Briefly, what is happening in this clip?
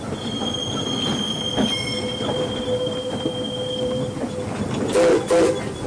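Pennsylvania Railroad 643 steam locomotive under way, heard from inside its cab: steady steam hiss with wheels clattering over rail joints.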